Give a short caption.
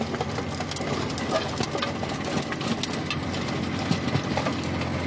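Compact Kubota four-wheel-drive tractors' diesel engines running steadily under load while a rotavator churns dry, cloddy soil, with scattered clicks and knocks through the engine sound.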